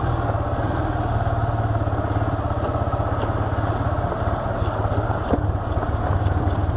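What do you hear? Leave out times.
ATV engine running steadily as it rides a dirt trail.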